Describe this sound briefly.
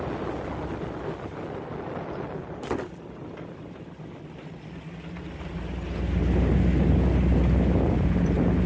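Off-road vehicle driving a rough trail.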